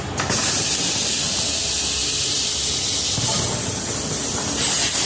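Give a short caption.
Automatic rotary honey-spoon filling and sealing machine running, with a hiss of compressed air from its pneumatic cylinders over the machinery.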